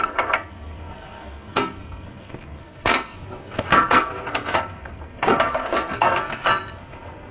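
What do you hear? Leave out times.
Steel tools clinking and knocking against a railway rail and its steel fastening clips: sharp, ringing metal strikes, some single and some in quick runs of several.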